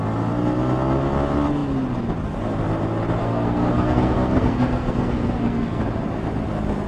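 Yamaha XSR155's single-cylinder engine running under way. Its pitch climbs for nearly two seconds, drops sharply, then holds steady and slowly falls, over a steady rush of riding noise.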